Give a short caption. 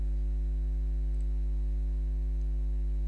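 Steady electrical mains hum, a low buzz with its overtones, unbroken throughout. A few faint clicks sound over it.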